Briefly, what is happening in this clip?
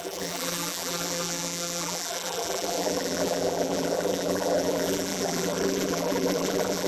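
Two-stroke top-handle chainsaw running steadily.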